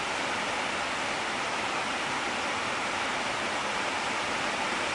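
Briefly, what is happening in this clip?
Steady, even rushing hiss with no pauses or changes.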